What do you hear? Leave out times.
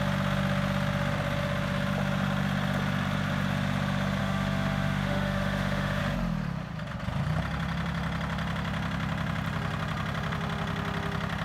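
Case IH 1130 compact tractor's engine running steadily as the tractor is driven.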